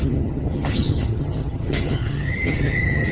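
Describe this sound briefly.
A small dog whining while it is held.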